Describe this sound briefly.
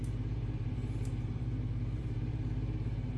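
A steady low mechanical hum, with faint, scattered snips of dull scissors cutting hair.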